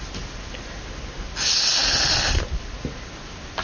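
One long puff of breath blown through a drinking straw to push a drop of watery paint across the paper, a breathy rush lasting about a second, starting about one and a half seconds in.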